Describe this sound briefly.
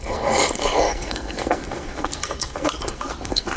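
A person eating soft steamed buns close to the microphone: bites and chewing, heard as many short, irregular mouth sounds.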